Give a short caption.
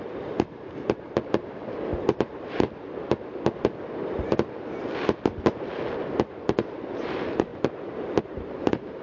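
Fireworks display.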